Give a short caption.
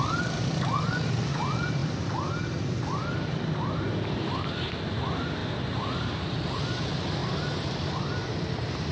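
Steady street-traffic rumble.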